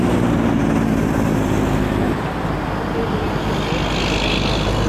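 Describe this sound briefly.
Airbus A380's four Rolls-Royce Trent 900 turbofans at climb power, passing overhead just after takeoff.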